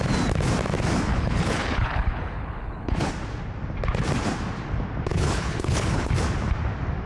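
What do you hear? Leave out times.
Fireworks display: aerial shells launching and bursting in a rapid, near-continuous barrage of booms and crackles.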